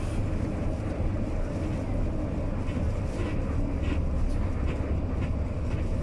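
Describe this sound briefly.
Steady low rumble of an intercity bus's engine and tyres heard from inside the cabin while cruising on a toll road.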